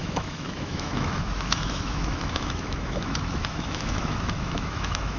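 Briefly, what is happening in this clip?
Wind buffeting the microphone on open sea, a steady rumbling noise, with scattered faint ticks and small splashes of water against the kayak.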